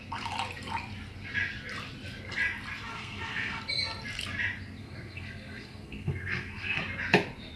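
Vinegar poured from a plastic bottle into a bowl of water, trickling and splashing in short spurts, with birds calling around it. About seven seconds in there is one sharp knock as the bottle is set down on the wooden table.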